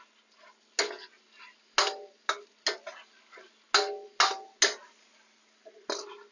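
Metal wok ladle knocking and scraping against a steel wok as a stir fry is tossed, stirring in a cornstarch slurry to thicken the sauce: about eight sharp, ringing clanks at irregular intervals.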